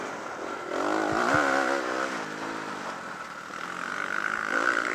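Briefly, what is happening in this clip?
Motocross bike engine heard from onboard, revving up and down with the throttle.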